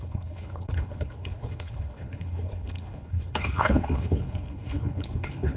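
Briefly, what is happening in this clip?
A pot of chicken gravy simmering.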